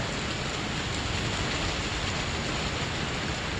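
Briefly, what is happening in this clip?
Heavy rain pouring down in a thunderstorm, a steady hiss.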